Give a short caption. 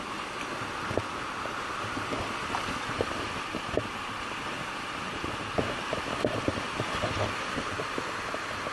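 Steady rush of flowing river water, with a few short sharp clicks scattered through it.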